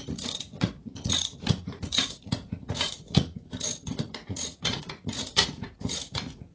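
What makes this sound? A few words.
ratchet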